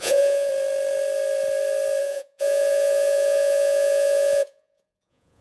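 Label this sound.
steam whistle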